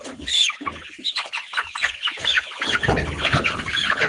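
Young chickens peeping in rapid, high-pitched calls, many overlapping, with a brief low rumble about three seconds in.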